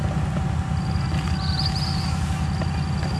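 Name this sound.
insect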